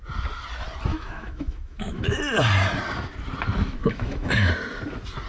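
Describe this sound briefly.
A person breathing hard and groaning with effort while crawling on hands and knees, with a few loud breaths or groans.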